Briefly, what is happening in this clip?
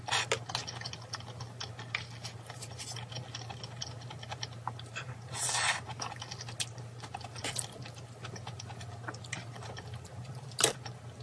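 Scattered clicks, scrapes and short rustling or crunching bursts of food, packaging and dishes being handled, over a low steady hum.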